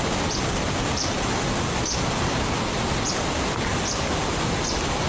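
Royal flycatcher giving short, high chips about once a second, with a steady hiss behind them.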